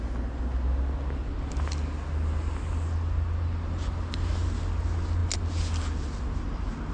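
Steady low outdoor rumble with a few sharp clicks, the loudest about five and a half seconds in.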